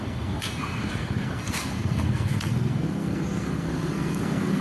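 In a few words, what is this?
boiling soup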